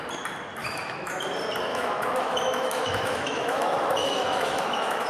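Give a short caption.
Table tennis balls ticking off tables and bats in several rallies at once: a dense, irregular patter of short, high pings.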